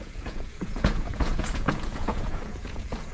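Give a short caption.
Mountain bike descending a rock garden.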